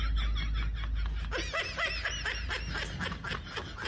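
Rapid, high-pitched snickering laughter in many short pulses a second, growing louder about one and a half seconds in.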